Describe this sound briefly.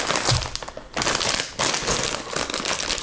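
Rustling and crinkling of a fabric shopping bag and the plastic-wrapped sweet packets inside it as they are rummaged through and pulled out.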